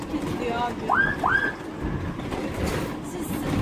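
Two short siren whoops about a second in, each sweeping quickly up in pitch and holding briefly, over the steady rumble of the vehicle on the road.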